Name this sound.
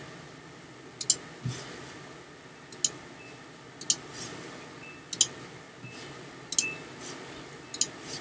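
computer mouse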